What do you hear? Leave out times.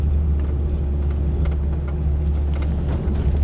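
Supercharged Toyota Land Cruiser FZJ80's straight-six engine and tyres droning steadily in the cabin on the move.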